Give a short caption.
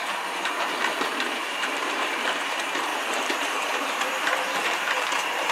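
Model train running along layout track: a steady rolling noise with many irregular clicks as the wheels pass over the rail joints.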